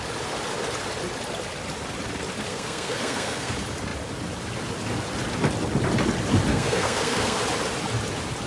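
Wind and sea rushing past a sailboat under way: a steady, noisy wash of water and wind, a little louder between about five and a half and seven and a half seconds in.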